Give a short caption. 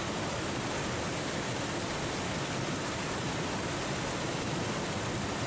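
Flood-swollen creek pouring over a rock ledge and churning into white-water rapids: a loud, steady rush of falling water.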